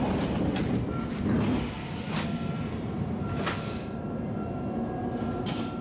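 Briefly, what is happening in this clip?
Tokyu 3000 series electric train running into a station stop, heard from inside the car.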